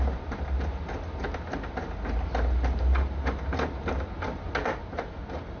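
SNI key (security hex tool) turning the security screw of a plastic telephone network interface box: irregular small clicks and taps of the tool in the screw and against the housing, a couple of sharper clicks about four and a half and five and a half seconds in, over a steady low rumble.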